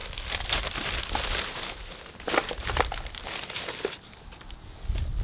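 Plastic bag of potting mix crinkling and rustling as soil is scooped out by hand, with scattered crackles. A low rumble comes in near the end.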